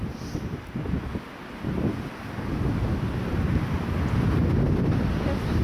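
Wind buffeting the microphone: an uneven, gusty low rumble that drops off about one and a half seconds in, then builds again to its strongest a little before the end.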